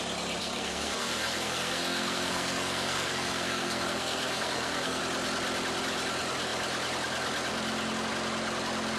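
1945 Farmall H's four-cylinder gasoline engine running steadily, driving the newly fitted 12-volt alternator, which is charging the battery. The engine note shifts up about a second in and changes again near the end.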